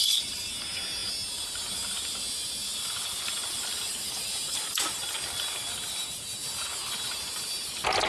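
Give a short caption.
Radio-controlled model truck driving over cobblestone paving while towing a trailer: a busy mechanical rattle of its gears and drivetrain, with clicking as the wheels roll over the stones.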